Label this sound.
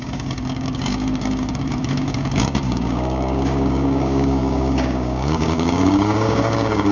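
car engine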